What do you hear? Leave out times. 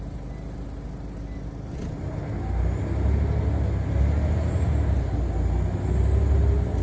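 Scania L94 Omnicity bus's diesel engine heard from inside the saloon. It idles steadily.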